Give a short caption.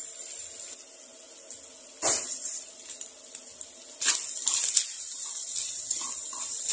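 Ground pork sizzling in hot oil in a large aluminium wok.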